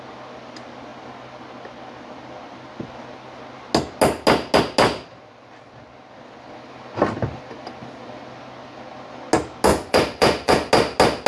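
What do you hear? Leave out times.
Small ball-peen hammer tapping a part into a Marvel Schebler carburetor body to seat it flush.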